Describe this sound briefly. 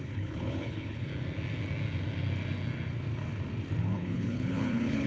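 Classic motocross bikes racing, their engines revving up and down in pitch and overlapping.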